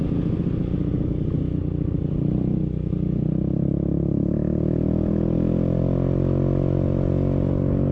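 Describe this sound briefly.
Motorcycle engine running under way, its pitch rising and falling as the throttle is opened and eased off.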